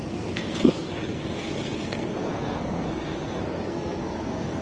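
Steady rushing outdoor background noise with a short knock just under a second in.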